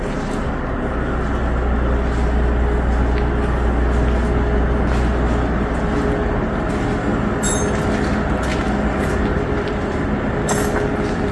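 A steady low rumble with a constant faint hum running under it, and a couple of brief sharp clicks in the second half.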